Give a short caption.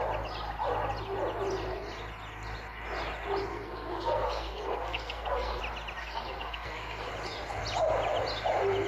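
Mother hen clucking in short, repeated low calls while her chicks peep continuously in high chirps. A few low thumps come through.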